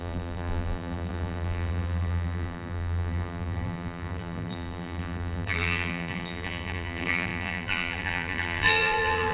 Soundscapes > Urban
Clocher Tour de L'Horloge MS - 2025 04 02 08h00 Rivesaltes
Subject : The bells in Rivesaltes, Date YMD : 2025 04 02 08h00 Location : 1 Rue du 4 Septembre Rivesaltes 66600 Pyrénées-Orientales, Occitanie, France. Hardware : Zoom H2N MS RAW mode. (I think I converted this recording in to MS stereo) Weather : Cloudy, with little to no wind. Processing : Trimmed and Normalized in Audacity. Notes : There's a street sweeper at the end there.